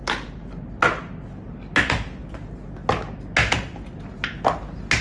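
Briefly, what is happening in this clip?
Irregular sharp taps and clicks as silicone pop-it toys and small objects are set down and moved about on a paper-covered table.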